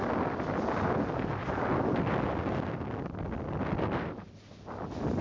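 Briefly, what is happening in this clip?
Wind buffeting the microphone over the rush of choppy sea water along an inflatable boat's hull, with a steady low hum underneath.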